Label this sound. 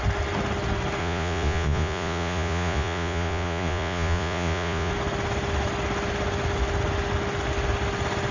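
post driver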